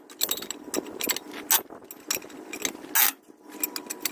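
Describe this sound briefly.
Metal clicks and clinks of a steel socket and long-handled wheel wrench being fitted onto and turned on a truck's wheel nuts.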